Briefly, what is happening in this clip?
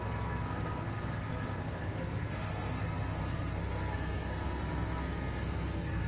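British Rail Class 66 diesel-electric locomotive and its train of container wagons rolling past at close range.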